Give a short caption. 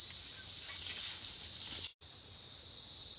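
Steady high-pitched drone of insects in the forest.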